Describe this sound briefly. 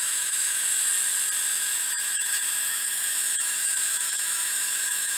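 Miniature three-cylinder steam engine with Maudslay reversing gear running at speed: a steady high-pitched whir and hiss.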